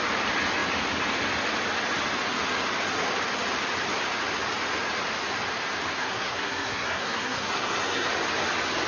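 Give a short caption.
Lionel O-gauge model trains running on metal three-rail track: a steady rolling rumble that swells a little at times.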